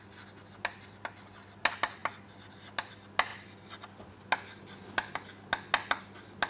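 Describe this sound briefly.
Chalk writing on a chalkboard: irregular sharp taps and short scratchy strokes as words are written out.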